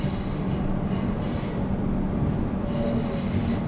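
Comeng electric suburban train running, heard from inside the carriage: a steady low rumble and hum of the ride, with a high-pitched wheel squeal that comes and goes three times.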